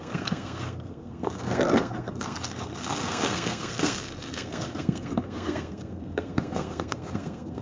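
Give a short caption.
Packing paper crinkling and tearing as a cardboard shipping box is unpacked, with irregular scrapes and knocks of cardboard in between.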